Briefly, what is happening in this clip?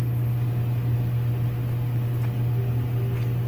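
A steady low hum.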